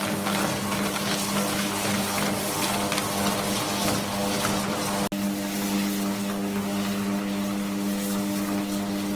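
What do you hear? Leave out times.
Electric arc furnace arcing on UHP graphite electrodes.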